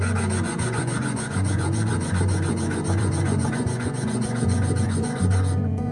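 Metal plumbing connector rubbed in quick back-and-forth strokes on a wet diamond sharpening plate, a steady rasping scrape that stops about five and a half seconds in. The connector's face is being lapped flat so that it seals on a compression isolating valve without leaking.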